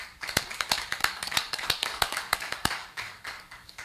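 A small crowd applauding after a student is honored: many overlapping hand claps, a few sharp, close ones standing out, dying away about three and a half seconds in.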